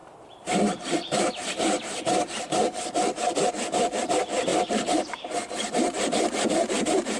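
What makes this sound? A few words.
hand saw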